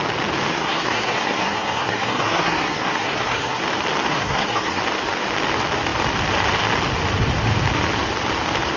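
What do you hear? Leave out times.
Heavy rain pouring steadily, a dense even hiss of falling water.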